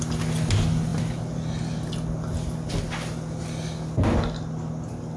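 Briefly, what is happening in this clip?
A panelled interior door being handled.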